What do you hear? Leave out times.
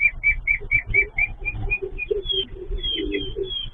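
Domestic pigeons cooing in repeated low rolling phrases, in several bouts with short pauses.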